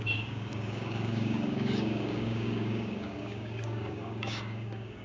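A motor vehicle's engine hum swells to its loudest about two seconds in, then fades away. A few short metal clinks of forks against the cast-iron skillets sound over it.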